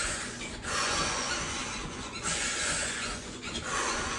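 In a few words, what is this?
breathing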